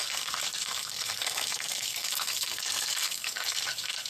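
Chicken wings frying in hot cooking oil: a steady sizzle thick with small crackling pops.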